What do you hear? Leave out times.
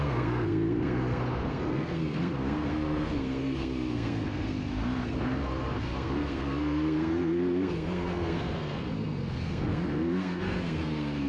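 Motocross dirt bike engine heard from the rider's position, revving up and down over and over as the throttle opens and closes.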